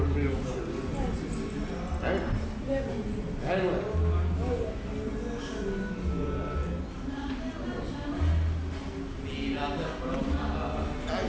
Porto, R. de São Bento da Vitória - street ambience
street ambience before noon
Oporto, Portugal, 12 October 2010, 11:45